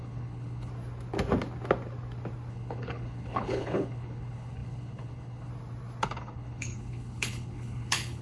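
Plastic body cover of a Suzuki Burgman 400 scooter being worked loose and lifted off: scattered clicks and knocks of plastic as its tabs release, over a steady low hum.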